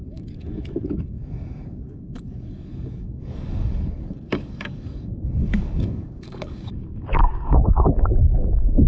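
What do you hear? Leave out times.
Water sounds of a kayak being paddled: paddle splashes and water against the hull, with scattered sharp knocks.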